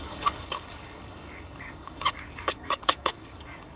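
A small steel spatula scraping and tapping against a miniature iron kadai while stirring grated apple, cooking off the apple's water: a scatter of sharp metallic clicks, bunched about two to three seconds in.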